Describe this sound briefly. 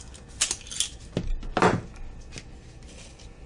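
Tabletop handling sounds from a knife and a hot pepper pod: a few sharp clicks and knocks.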